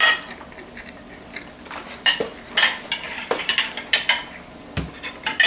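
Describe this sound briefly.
Metal fork clinking and scraping against a plate.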